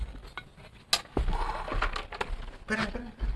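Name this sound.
crucible tongs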